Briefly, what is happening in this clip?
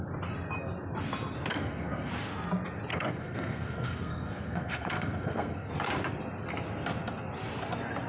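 Irregular metallic clicks, clinks and knocks of hands and tools working on a car's radiator and A/C condenser assembly.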